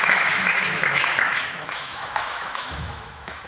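Applause, fading out about one and a half seconds in, then scattered clicks of a table tennis ball in play.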